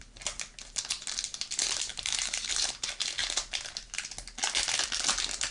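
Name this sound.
card pack wrapper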